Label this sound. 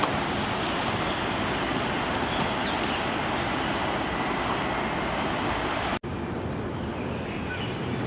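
jet airliner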